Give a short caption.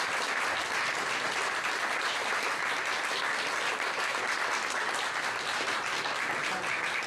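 Audience applauding.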